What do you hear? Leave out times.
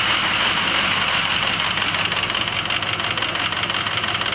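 A Ford 6.0L Power Stroke V8 diesel idling roughly with a lumpy beat, sounding like a big old dirty cam, while injector 1 is switched off by the scan tool in a power balance test.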